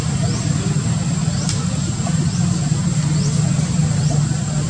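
A steady low engine-like hum, such as an idling motor, with a faint high chirp repeating about once a second and one sharp click a little under two seconds in.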